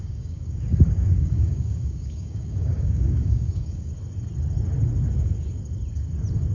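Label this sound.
wind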